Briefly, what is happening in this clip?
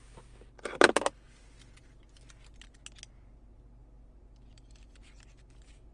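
Car key fob on a metal key ring, with a leather tag, handled against the hard plastic centre-console tray of the Acura RDX.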